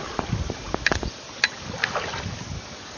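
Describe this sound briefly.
A person wading through a shallow river, the water sloshing and splashing around the legs with scattered sharp splashes.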